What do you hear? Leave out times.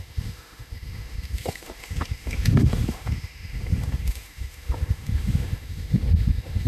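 Wind rumbling on the microphone, with faint voices or short calls coming and going and scattered light clicks.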